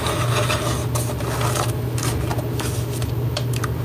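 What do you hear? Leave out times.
Hands pressing and rubbing a glued cardstock rim onto a paper circle: faint scratching of skin on paper with a few light taps, over a steady low hum.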